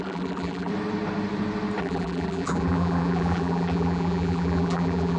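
Russell Hobbs RHMM715B 700-watt manual microwave running with a steady electrical hum. About two and a half seconds in there is a click and the hum becomes louder and deeper, typical of the magnetron cycling back on at a medium-high power setting.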